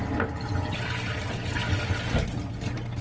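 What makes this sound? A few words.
kitchen tap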